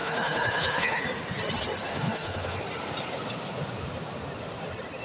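Steady, rapidly pulsing high-pitched trill, like an insect chirring, with faint clinks and scrapes of a roller timing chain being handled on the cam sprockets.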